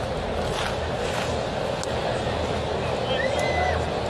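Steady ballpark crowd murmur, with one sharp pop about halfway through as the pitch smacks into the catcher's mitt.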